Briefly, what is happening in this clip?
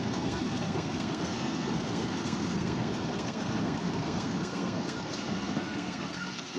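Diesel-hauled passenger train passing close by over a girder bridge, wheels clattering over the rail joints.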